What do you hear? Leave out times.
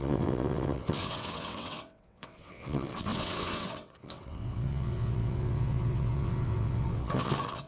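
Corded electric drill cutting through the tumbler's metal frame plate with a step drill bit, widening the bearing holes.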